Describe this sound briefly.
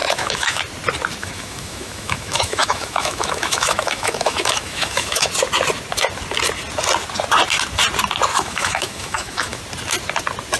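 Hands folding and creasing a square sheet of origami paper: small, irregular crinkles and crackles as the flaps are bent and pressed into place, coming in clusters with short pauses.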